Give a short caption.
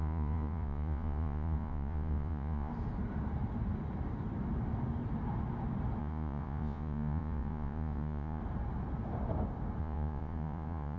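Cabin noise inside a Tohoku Shinkansen high-speed train running at speed: a steady low rumble of the running gear.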